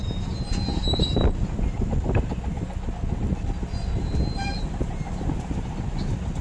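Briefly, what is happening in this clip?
Large crawler bulldozer's diesel engine running while its steel tracks squeal and clank as it creeps forward onto a lowboy trailer.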